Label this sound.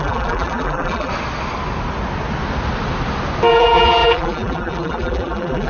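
car horn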